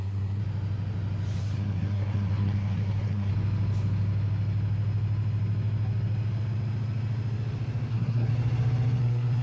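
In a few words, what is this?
locomotive engine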